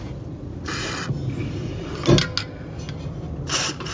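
Short rubbing and scraping noises from a hand and a plastic tube of white lithium grease brushing against the recording phone close to its microphone. There is one burst about a second in, a knock a little over two seconds in, and a louder scrape near the end.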